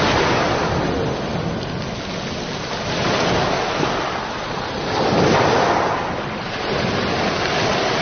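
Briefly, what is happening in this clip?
Small waves breaking on a beach of round black pebbles and washing back, rolling the pebbles.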